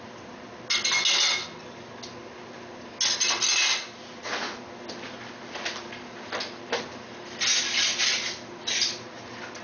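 Ceramic plates and drinking glasses clattering and clinking against each other and the dishwasher's metal wire rack as they are loaded, in several short bursts with quiet gaps between.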